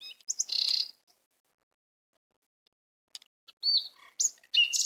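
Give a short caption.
Small birds chirping: a brief chirp.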